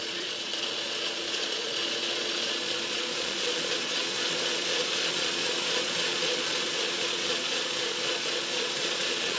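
NutriBullet personal blender running at full speed, its cup held down on the motor base, blending a fruit, almond and plant-milk smoothie. The motor sound is loud and steady and begins to wind down right at the end.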